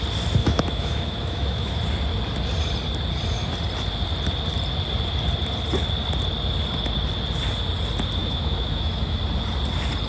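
Crickets trilling steadily on one high, unbroken note, over a low rumble, with a few faint clicks about a second in.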